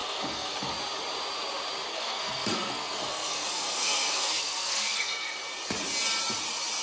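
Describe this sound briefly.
A steady power-tool whir with a few sharp knocks while laminate panels are being fixed to a wall.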